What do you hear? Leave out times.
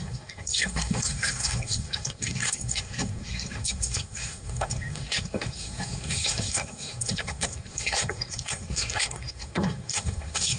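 A person chewing crisp food close to the microphone.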